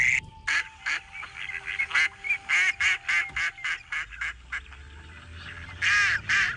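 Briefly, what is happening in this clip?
Ducks quacking and geese honking in rapid runs of calls, with short breaks between the runs.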